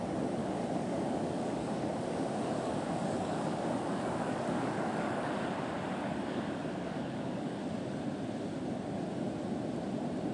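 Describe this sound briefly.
Ocean surf from a hurricane swell: a steady rush of breaking waves and whitewater.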